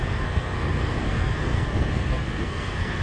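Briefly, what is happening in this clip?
Steady low rumble of a vehicle's engine and road noise while driving along a street.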